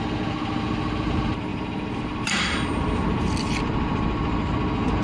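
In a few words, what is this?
knife blank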